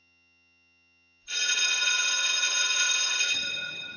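Loud electric bell ringing steadily for about two seconds, starting abruptly one and a half seconds in, then stopping and ringing on faintly as it dies away.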